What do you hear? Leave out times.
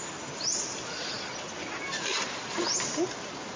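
Forest animal calls.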